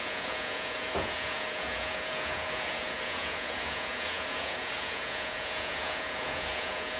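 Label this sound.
vacuum cleaner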